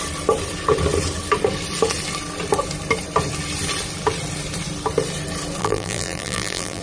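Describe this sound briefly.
Sliced ginger sautéing in hot cooking oil in a pan: a steady sizzle, with a spatula stirring it and knocking against the pan now and then.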